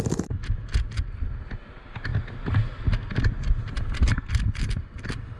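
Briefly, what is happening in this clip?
Handling and movement noise from a body-worn camera: scattered knocks, scuffs and footsteps over a low rumble.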